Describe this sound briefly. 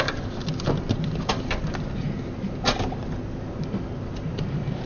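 Aluminium cans clinking and knocking as they are taken out of a vending machine's pickup tray and handled: a scatter of sharp taps.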